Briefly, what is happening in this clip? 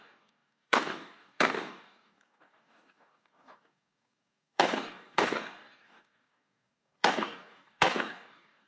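Rifle fire in quick strings.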